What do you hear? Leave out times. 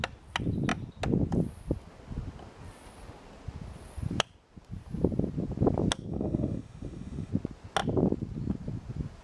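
Hatchet chopping a wet-wood spoon blank on a log chopping block.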